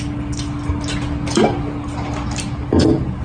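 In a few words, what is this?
eating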